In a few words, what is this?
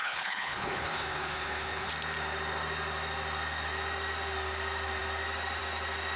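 motorcycle engine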